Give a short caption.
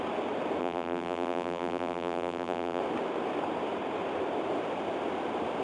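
Steady rushing of flowing river water.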